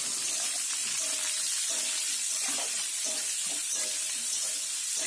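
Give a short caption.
Chopped onions and crushed garlic sizzling in hot oil in a kadai, stirred with a metal spatula that scrapes and knocks against the pan.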